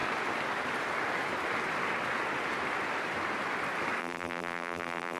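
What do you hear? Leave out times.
Sustained applause as the track's outro.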